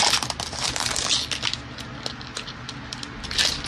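A Panini Diamond Kings baseball card pack's wrapper crinkling and tearing as it is opened, a dense flurry of crackles in the first second and a half, then quieter, with another short crackle near the end.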